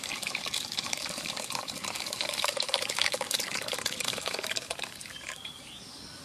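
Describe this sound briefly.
Milk split with lemon juice poured from a pot into a muslin cloth to strain it: the whey splashes and trickles through the cloth while the chhena curds collect.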